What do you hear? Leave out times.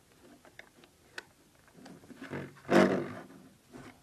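Plastic Lego bricks clicking and knocking as a brick-built puzzle box is handled and turned over.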